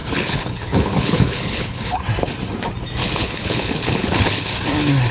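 Plastic shopping bag and chocolate box packaging rustling and crinkling as they are handled, in an uneven stream of small rustles.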